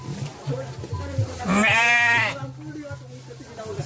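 A Garut sheep bleats once, loudly, for just under a second about halfway through.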